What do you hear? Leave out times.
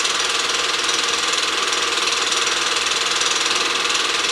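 8mm film projector running, a steady mechanical clatter from its film drive.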